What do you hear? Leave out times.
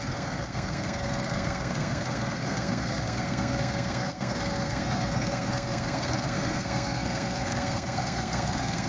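Combine harvester running steadily as it cuts rice, its engine and machinery growing louder as it comes closer.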